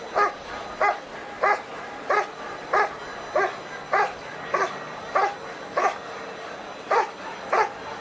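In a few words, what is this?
dog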